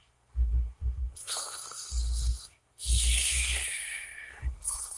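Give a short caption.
Cloth rustling and muffled bumps as hand puppets are pushed and rubbed against the phone's microphone during a scuffle.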